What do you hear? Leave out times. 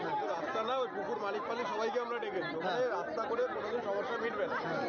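Several voices talking at once, one person's speech over the chatter of a crowd.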